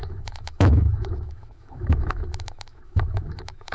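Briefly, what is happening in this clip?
Single-blade paddle strokes driving an outrigger canoe (va'a) in a steady rhythm, each catch and exit splashing, over a steady low rumble of water along the hull.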